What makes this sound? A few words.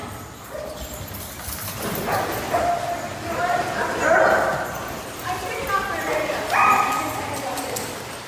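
dog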